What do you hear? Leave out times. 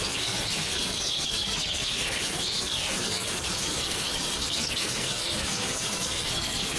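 Small birds chirping and trilling.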